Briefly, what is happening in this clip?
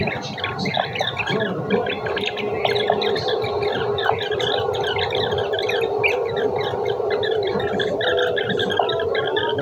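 A woman's speech played back in fast motion, sped up into rapid, high-pitched chattering with no words that can be made out, with a few sharp clicks scattered through it.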